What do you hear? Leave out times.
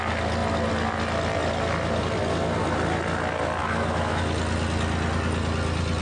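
Garrett TPE331-6 turboprop engine running on the ground.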